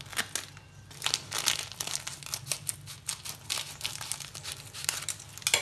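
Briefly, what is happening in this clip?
Foil spice packet crinkling and rustling in the hands, with scattered crackles and clicks as it is opened and masala is spooned out.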